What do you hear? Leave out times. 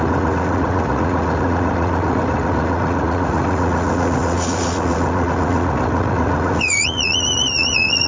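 A 1963 Flxible bus engine idling steadily with its air system under pressure.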